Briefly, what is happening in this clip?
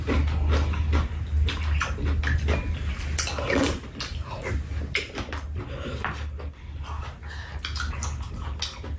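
People eating fried rice: chewing and wet mouth sounds, with many short clicks of spoon and chopsticks against bowls and a metal pan, over a steady low hum.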